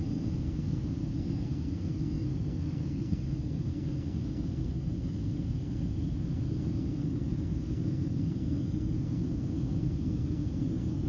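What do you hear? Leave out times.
Cabin noise of a Boeing 767-300 jet airliner in flight, heard from a window seat: engines and rushing air blending into a steady, deep rumble that does not change.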